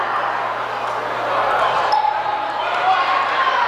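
Crowd chatter filling a high school gymnasium during a stoppage for free throws, with a steady low hum underneath.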